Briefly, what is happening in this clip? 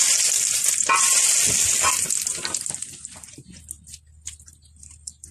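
Hot tempering oil (baghar) with fried ginger and garlic sizzling as it is poured onto cooked mustard greens.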